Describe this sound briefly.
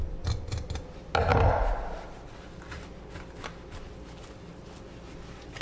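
Knife filleting a tautog on a bamboo cutting board.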